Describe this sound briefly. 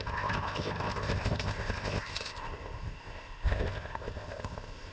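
Small sea waves washing up the sand and right over the microphone.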